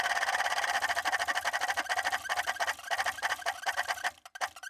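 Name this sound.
air compressor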